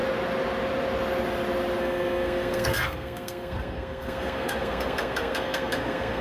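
Hydraulic catalytic-converter guillotine running with a steady hum. About two and a half seconds in there is a brief rush, after which the machine runs quieter. Near the end come a few light metallic clinks as converter pieces are handled on the steel grate.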